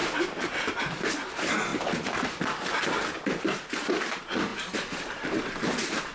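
Bare feet thudding and scuffing irregularly on a foam mat as two fighters move and kick in sparring, with a few louder thuds scattered through.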